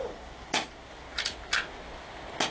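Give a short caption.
Airsoft gunfire: seven sharp cracks at uneven intervals, some in quick pairs.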